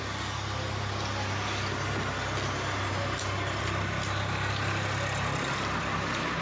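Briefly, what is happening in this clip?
A steady low machine hum, like a motor or engine running.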